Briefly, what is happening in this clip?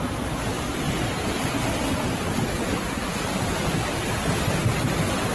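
Steady rushing of fast-flowing, turbulent channel water churning past a stone quay wall, with breaking white crests.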